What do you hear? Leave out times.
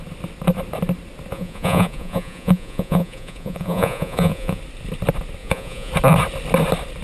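Water rushing and slapping against the hull of a sailing yacht heeled under sail, with irregular sharp splashes and knocks.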